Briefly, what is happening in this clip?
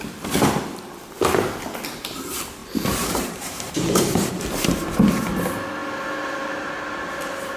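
Used leather winter boots being handled in a cardboard box.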